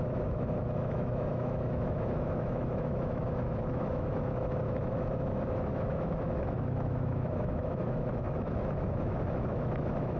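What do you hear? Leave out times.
Motorcycle engine running at a steady cruise while riding, with wind and road noise over the bike-mounted microphone.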